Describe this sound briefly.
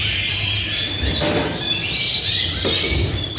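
Many Yorkshire canaries chirping and singing, with high trills throughout.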